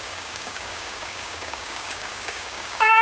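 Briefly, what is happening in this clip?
Tom cat meowing over and over.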